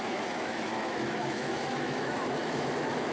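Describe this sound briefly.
Tour-Type modified race cars running at racing speed around a short oval, their V8 engines blending into a steady, loud drone.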